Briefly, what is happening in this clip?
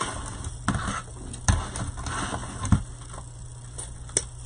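Wired ribbon rustling and crinkling as it is looped and pinched onto a wooden bow-making board.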